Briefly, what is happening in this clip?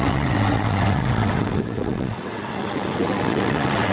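Engine of a vintage flatbed lorry running with a steady low note as it drives slowly past, the sound of a vintage vehicle parade.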